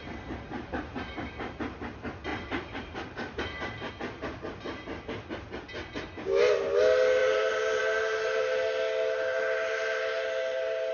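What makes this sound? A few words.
steam locomotive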